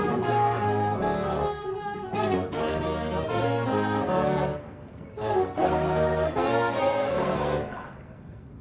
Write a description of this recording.
Ryan Quigley, Paul Towndrow, Konrad Wiszniewski, Allon Beauvoisin